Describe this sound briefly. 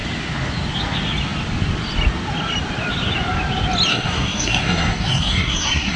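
Several small birds chirping and twittering.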